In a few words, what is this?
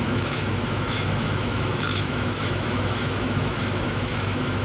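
knife scraping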